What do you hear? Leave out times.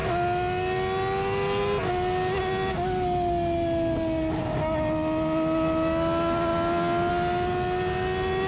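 Onboard sound of an F1000 formula car's 1000cc motorcycle-derived engine at racing speed.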